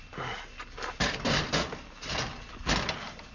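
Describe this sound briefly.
Scrap metal being handled and set onto a trailer: a string of irregular clanks and knocks, with a few louder bangs.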